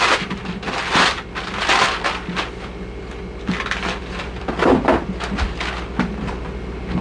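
Wrapping paper tearing and rustling in several short, separate bursts as a present is unwrapped, with a brief voice sound about two-thirds of the way in.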